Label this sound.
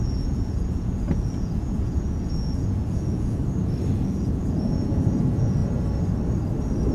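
cricket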